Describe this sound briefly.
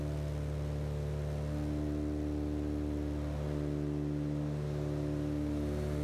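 Cabin noise of a Britten-Norman Islander in cruise: its twin piston engines and propellers drone steadily, with a slow, uneven wavering beat.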